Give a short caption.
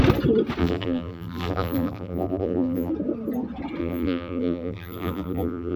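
Several domestic pigeons cooing continuously and overlapping, with a few brief knocks.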